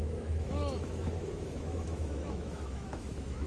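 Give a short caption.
City park ambience.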